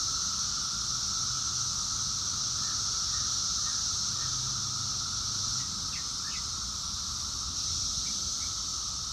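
Chorus of thousands of 17-year periodical cicadas singing: a steady, unbroken high-pitched drone with a lower whine beneath it.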